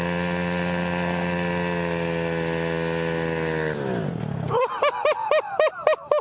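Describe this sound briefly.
Small minibike engine running steadily at raised revs.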